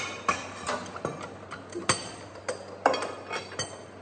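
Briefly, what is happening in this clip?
Sharp metallic clinks and clanks with a ringing tone from a socket wrench and a long steel pipe extension working a truck's wheel nuts loose by hand.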